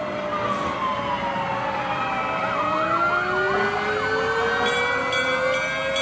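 Several fire truck sirens sounding at once. Slow rising and falling wails overlap one another, with a quick yelping warble about halfway through.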